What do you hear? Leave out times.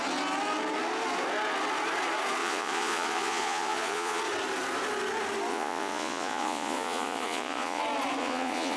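Several dwarf race cars' motorcycle engines running together, their overlapping pitches rising and falling as the cars accelerate and lift around the track.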